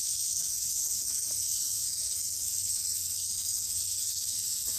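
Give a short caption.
Dense, steady high-pitched shrilling of a chorus of summer insects, with a faint low rumble beneath.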